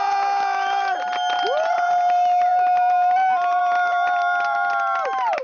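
Spectators cheering a goal: several voices screaming in long, high held shouts that overlap, one drawn-out yell standing out above the rest, all trailing off near the end.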